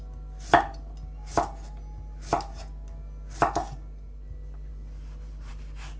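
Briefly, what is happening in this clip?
Chef's knife slicing a cucumber on a bamboo cutting board.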